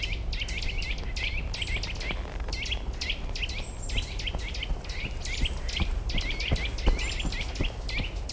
Morasko, road towards the nature reserve - birds and helicopter
some intense bird activity, helicopter flies by, runner on the path (roland r-07)
wielkopolskie, Polska, 19 September, 09:05